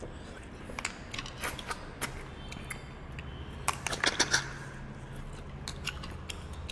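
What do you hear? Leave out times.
Snails being sucked out of their shells by mouth.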